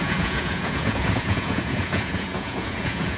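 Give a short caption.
An oncoming train passing close on the next track.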